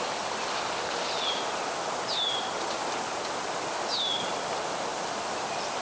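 A bird gives three short falling chirps over a steady background hiss of outdoor ambience.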